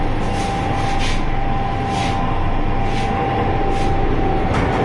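Passenger lift car travelling downward: a steady low rumble with a constant high whine running through it, and now and then a light tick.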